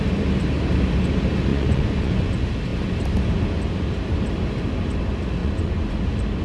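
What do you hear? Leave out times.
Car cabin road noise: a steady low rumble of tyres and engine while driving on wet pavement.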